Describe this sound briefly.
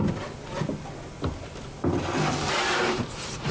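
Plywood drawers being handled and slid on metal ball-bearing drawer slides, with wooden knocks and rubbing.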